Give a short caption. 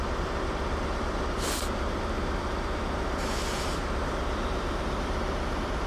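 Class 150 Sprinter diesel multiple unit pulling out, its underfloor diesel engines giving a steady running hum as it draws away.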